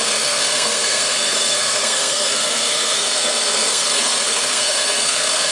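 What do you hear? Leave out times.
Milling machine spindle running steadily, a whine of several fixed tones over a high hiss, while a small drill bores tapping holes for M2 threads in an aluminium plate.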